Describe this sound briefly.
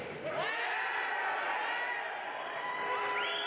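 Weightlifting venue sound: voices and drawn-out shouts, with the thud of a loaded barbell's bumper plates dropped onto the lifting platform.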